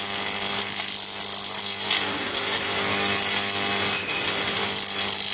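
Neon sign transformer buzzing with a steady mains hum while high voltage arcs through a mains-tester safety screwdriver, adding a constant hissing sizzle as its tip burns. The sound cuts out briefly near the end.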